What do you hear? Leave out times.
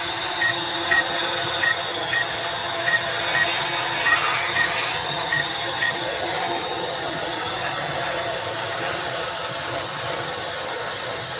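Quadcopter drone hovering with a steady multi-tone motor whine.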